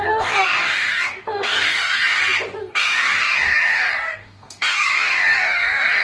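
A pug screaming: four long, loud, shrill screams in a row while its paw is held, cut off suddenly near the end.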